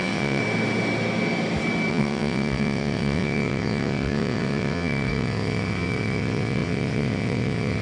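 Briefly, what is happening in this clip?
Kirby Sentria II upright vacuum cleaner switched on.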